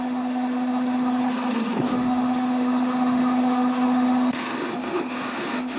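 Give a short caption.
Wood lathe running with a steady motor hum while a hand-held turning chisel cuts the spinning wood blank, a rough scraping, rasping cut that comes and goes in uneven spells as wood chips fly off.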